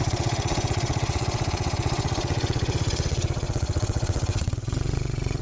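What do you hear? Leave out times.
Four-wheeler (ATV) engine idling with a steady, rapid putter.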